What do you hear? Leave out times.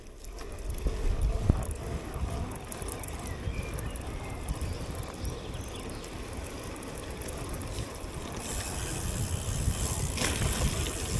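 CUBE Cross Race gravel bike being ridden over rough ground: a steady low tyre rumble and wind buffeting the action camera's microphone, with scattered clicks and rattles from the bike over bumps.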